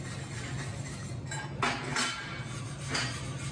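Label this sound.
wire brush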